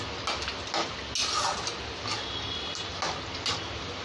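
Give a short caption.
Flat metal spatula stirring a thick chicken and egg curry in a metal kadai, scraping and clinking irregularly against the pan.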